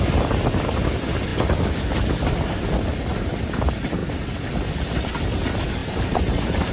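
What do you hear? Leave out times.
Steam-hauled train behind BR Standard Class 5 4-6-0 'Camelot' running at speed, heard from an open carriage window just behind the tender: wheels clattering over the track with wind buffeting the microphone.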